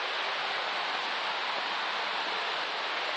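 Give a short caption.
A river's water rushing steadily over its stony bed, in an even, unbroken wash of noise.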